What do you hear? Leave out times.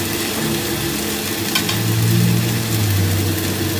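Sliced beef, onions and mushrooms sizzling steadily on a hot grill pan, with a few light clicks of chopsticks and utensils.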